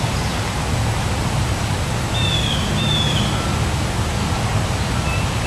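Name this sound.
bird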